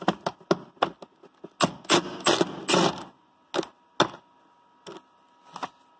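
Socket wrench working on a nut welded onto a stripped steel bolt: a quick run of metal clicks and knocks, densest in the first half, then a few single clicks.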